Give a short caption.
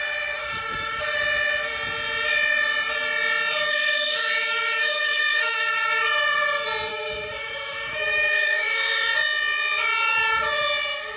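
Several fire engines' two-tone sirens (German Martinshorn) sounding at once, each alternating between two pitches and out of step with the others, as the vehicles drive past. Engine and tyre noise underneath.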